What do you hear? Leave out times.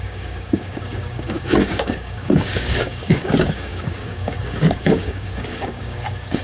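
A cardboard shipping box being opened and unpacked by hand: irregular scrapes and rustles of cardboard and packing, with scattered knocks and clicks.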